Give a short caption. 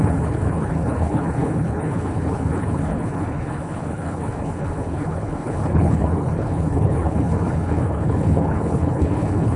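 Steady tyre and engine noise of a car driving at road speed.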